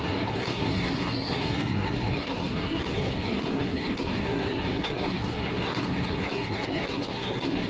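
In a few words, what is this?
train wagons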